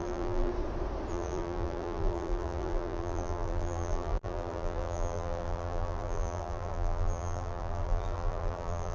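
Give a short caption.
Steady outdoor background noise picked up by the nest camera's microphone.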